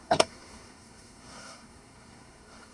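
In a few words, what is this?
sniff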